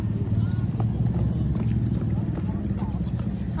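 A steady low engine-like rumble with a fast pulse, running without change.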